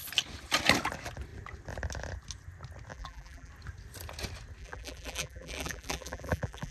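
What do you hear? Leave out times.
A thin jet of water spraying over wet gravel in a perforated metal sieve, with pebbles clicking and scraping as a gloved hand moves them.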